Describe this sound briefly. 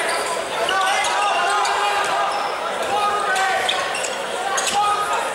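A futsal ball being kicked and bouncing on a wooden indoor court, among players' shouts and calls that echo around a large sports hall.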